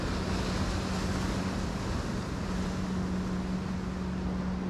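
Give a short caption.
Surf washing over jetty rocks.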